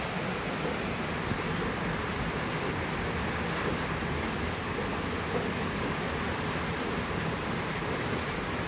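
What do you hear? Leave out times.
Heavy monsoon rain pouring down on a corrugated tin kitchen, a steady, even rushing with no breaks.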